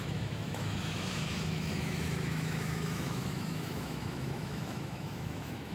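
Motor vehicle engine humming steadily under road noise, with a rushing swell from about one to three seconds in.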